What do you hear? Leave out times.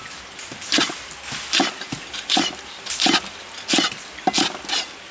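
Heavy cleaver chopping lemongrass stalks on a thick round wooden log chopping block.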